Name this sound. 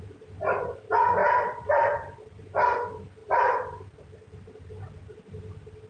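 dog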